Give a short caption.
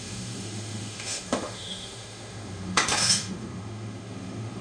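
Steel ladle clinking and scraping against a steel kadai of hot frying oil.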